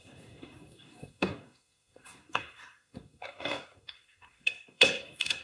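Scattered light knocks and taps of a crib's painted wooden pendulum parts being handled and fitted together on a workbench, the loudest about five seconds in.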